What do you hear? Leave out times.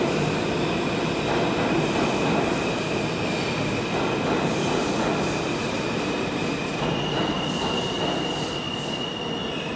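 New York City subway train of R160 cars running through an underground station.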